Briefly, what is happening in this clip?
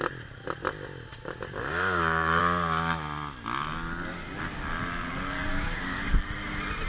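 Petrol dirtbike engines racing in a motocross pack.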